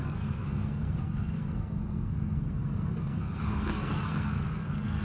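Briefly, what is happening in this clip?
Wind on the microphone: a steady low rumble.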